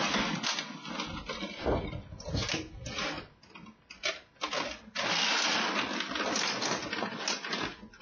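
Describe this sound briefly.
Cardboard box and thin moulded plastic tray of a toy power tool play set being handled and opened: a busy run of crinkling, rustling and clicking plastic.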